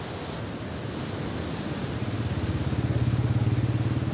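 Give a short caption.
Muddy floodwater of the swollen Neelum River rushing past in a steady, churning wash of noise.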